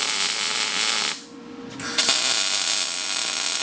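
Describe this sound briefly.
Electric arc welding a bracket to an axle truss.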